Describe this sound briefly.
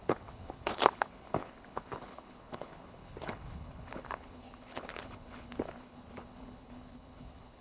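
Footsteps on loose, stony desert ground: irregular short crunches throughout.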